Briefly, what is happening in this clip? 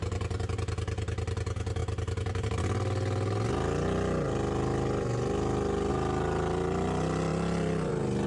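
Rock-crawler buggy's engine under load on a steep rock climb.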